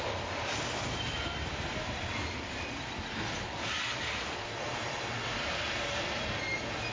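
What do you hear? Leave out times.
Tank cars of a long freight train rolling past close by: a steady rumble and clatter of steel wheels on the rails.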